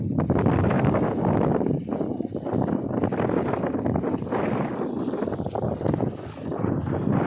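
Wind buffeting the microphone in uneven gusts.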